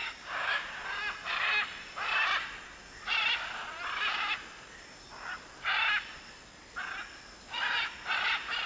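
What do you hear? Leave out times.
Scarlet macaws squawking.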